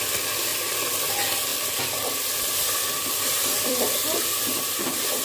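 Marinated chicken pieces sizzling in hot oil with fried onions in an aluminium pot as they are tipped in and stirred with a metal skimmer: a steady frying hiss.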